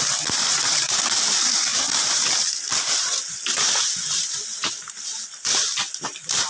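Grass and brush being hacked with a hand blade: irregular sharp cutting strikes, sometimes several a second, with the rustle and crunch of stalks. The strikes thin out toward the end.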